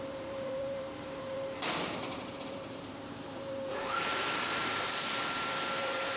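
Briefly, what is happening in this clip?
Powered door of a stainless-steel hygiene washing cabinet sliding shut over a steady machine hum.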